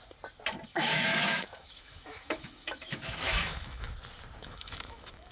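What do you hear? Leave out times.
Soil being worked through a round hand sieve: scattered clicks and two short rasping bursts.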